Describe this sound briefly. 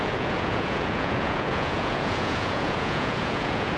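Steady rush of wind over the microphone of a camera mounted on a tandem hang glider in flight, the airflow from the glider's forward speed.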